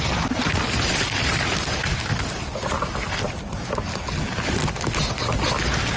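Rustling and crackling of moss, grass and twigs as gloved hands part the ground cover and a knife cuts mushrooms from it, with irregular close clicks of handling.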